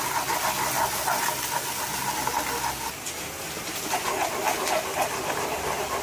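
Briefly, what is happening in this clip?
A spoon stirring soy sauce and brown sugar in a pan to dissolve the sugar.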